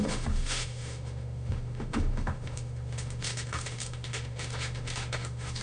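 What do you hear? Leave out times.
Trading cards and their pack packaging being handled: irregular crinkling, rustling and sharp slides of cards against one another.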